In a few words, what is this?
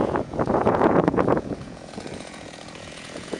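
chainsaw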